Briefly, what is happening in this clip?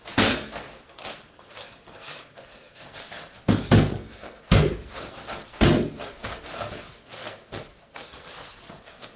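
Strikes in boxing gloves landing on focus mitts.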